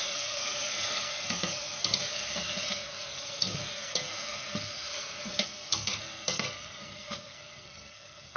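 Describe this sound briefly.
Onions, tomatoes and chicken pieces sizzling in a metal saucepan as they are stirred, with repeated clicks and scrapes of the spoon against the pot.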